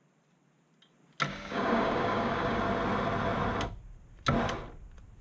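Proxxon PD 250/e mini lathe switched on with a click, its motor and gear train running steadily for about two and a half seconds during a single-point threading pass in steel, then switched off. A second click about half a second later brings a short burst of running that winds down.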